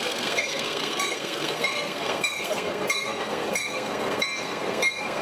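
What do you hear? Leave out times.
PeruRail diesel locomotive hauling its passenger train slowly past, its engine and wheels rumbling steadily.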